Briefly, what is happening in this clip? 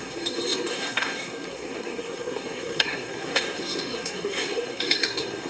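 Steel axe blank and blacksmith's tongs clinking and scraping against the anvil as the piece is shifted and turned. There are several irregular sharp metallic clinks with brief ringing, over a steady low rushing noise.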